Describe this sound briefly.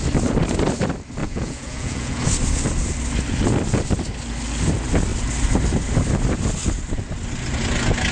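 1916 Stutz Bearcat's four-cylinder engine running as the open car drives past, with a steady low engine note.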